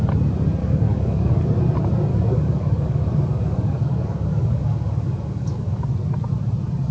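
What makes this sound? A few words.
rumble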